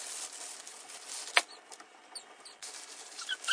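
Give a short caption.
Hands repotting plants: potting soil and small pots handled on newspaper, giving scattered light taps and rustling.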